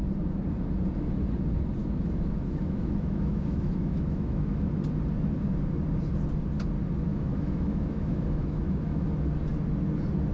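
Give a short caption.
Steady cabin noise inside a jet airliner taxiing after landing: a low rumble and hum from the engines at taxi power and the wheels rolling over the pavement, with a faint steady whine and a few faint ticks.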